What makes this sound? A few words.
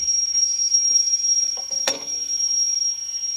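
whistling tone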